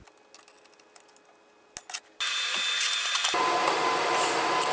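A few faint clicks, then about two and a half seconds in a TIG welding arc starts on quarter-inch flat stock: a sudden steady hiss with a thin hum, which fills out about a second later and holds steady.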